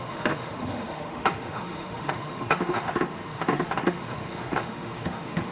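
Irregular light clicks and taps from hands working food in a dish and handling lumpia wrappers, busiest a little under halfway through, over a faint steady hum.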